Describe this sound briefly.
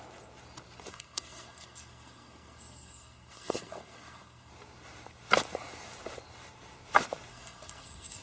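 Knife blade cutting and knocking twig stubs off a wooden hiking staff.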